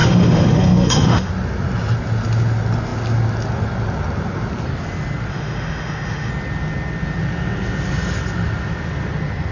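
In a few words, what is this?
moka pot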